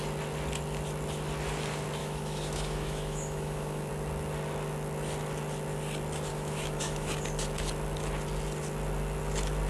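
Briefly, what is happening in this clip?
Small scissors snipping folded paper.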